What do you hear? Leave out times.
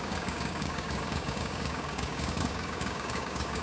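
Power tiller engine running with a fast, even chugging.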